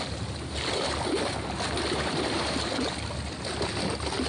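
Sea water splashing and sloshing close to the microphone. There are irregular splashes over a steady low rumble, starting abruptly just after the start.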